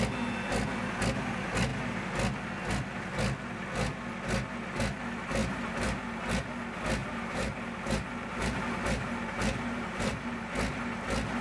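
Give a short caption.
Pro stock pulling tractor's turbocharged diesel engine running.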